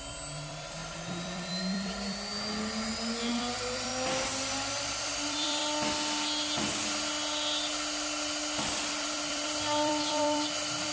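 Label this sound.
CNC spindle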